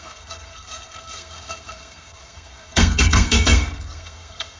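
Fresh ginger grated faintly on a metal box grater, then, about three seconds in, a quick run of five or six loud metal knocks as the grater is rapped against the rim of the stainless sauté pan to shake the ginger off.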